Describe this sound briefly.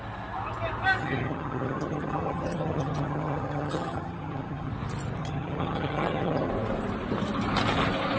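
Heavy diesel engines of large forklifts running steadily while they hold up a tracked Caterpillar milling machine.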